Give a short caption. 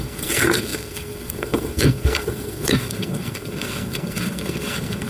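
Pink textured slime pressed and kneaded by fingers, giving irregular sticky clicks and pops.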